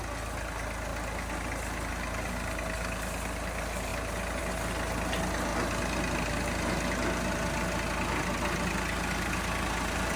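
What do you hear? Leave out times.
Massey Ferguson 240 tractor's three-cylinder diesel engine running steadily under load, pulling and driving a potato digger through the soil.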